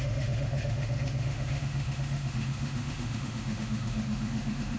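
An engine idling steadily, an even hum with no change in speed.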